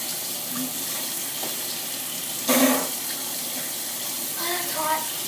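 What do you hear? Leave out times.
Kitchen tap running steadily into a sink.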